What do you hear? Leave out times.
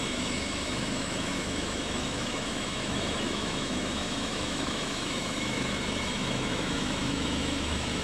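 Twin-engine turbine helicopter running on the ground: a loud steady turbine whine over rotor noise.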